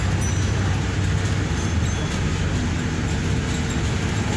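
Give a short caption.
Double-decker bus in motion, heard from the upper deck: a steady low engine drone under road noise, with occasional faint clicks.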